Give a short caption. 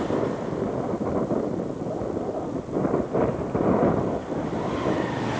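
Wind buffeting the microphone of a camera on a moving bicycle, with street traffic.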